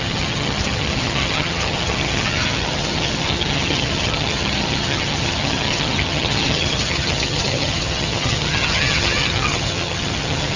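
Steady rushing hiss of water, even and unbroken.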